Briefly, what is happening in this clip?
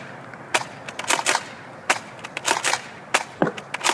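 Toy gun firing a rapid, irregular series of about a dozen sharp cracks, some in quick pairs.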